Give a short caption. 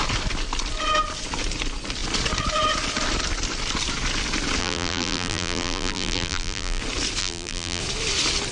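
Fast downhill mountain bike run on a dirt forest trail: steady wind rush on the camera mixed with tyres, chain and suspension rattling over roots and ruts.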